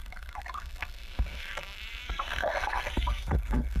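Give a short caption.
Pantropical spotted dolphins heard underwater.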